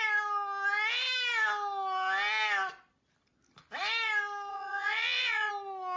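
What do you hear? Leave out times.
A cat meowing in two long drawn-out calls, each running three rising-and-falling meows together, with a short pause between them.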